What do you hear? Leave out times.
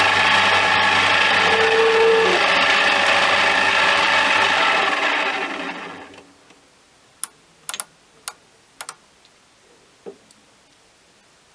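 Mini lathe running with a steady gear whine while a carbide insert cuts tool steel.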